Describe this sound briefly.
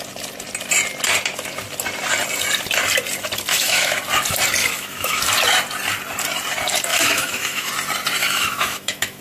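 Metal ladle stirring vegetables in a stainless steel pot, clinking and scraping against the pot's sides in short irregular strokes.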